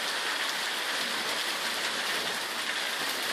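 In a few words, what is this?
rain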